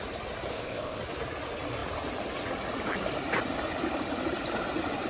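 Steady wash of running water from a small garden stream among rocks, with two short faint clicks a little past the middle.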